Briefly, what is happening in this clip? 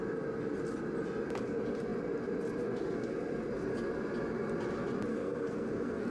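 A steady machine hum made of several held tones, running evenly, with a few small clicks and taps scattered over it.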